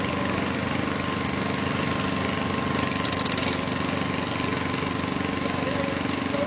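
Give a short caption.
Small garden tractor engine idling steadily, with a thin steady whine on top.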